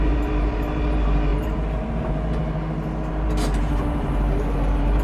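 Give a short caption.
Perkins four-cylinder diesel engine of a Landini Blizzard 65 tractor running steadily under load while pulling a fixed-tine harrow, heard from the cab.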